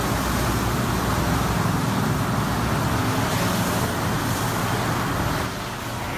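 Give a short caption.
Vehicle engines running steadily, with a low hum under a constant hiss.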